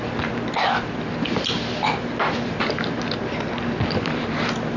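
A few faint, short clicks and soft rustles at irregular spacing, over a low steady hum.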